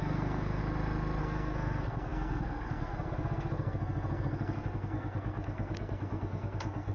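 Motorcycle engine running as the bike rides up close and slows, its exhaust beat becoming a more distinct, even pulse in the second half. Two light clicks come near the end.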